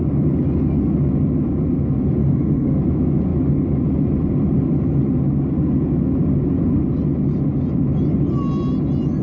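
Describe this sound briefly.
Steady cabin noise of a Boeing 737-800 in cruise: a low, even rumble of its CFM56-7B turbofans and the air rushing past the fuselage.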